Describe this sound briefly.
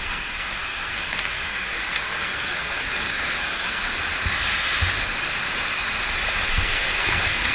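Whitewater rushing steadily over a rocky river ledge.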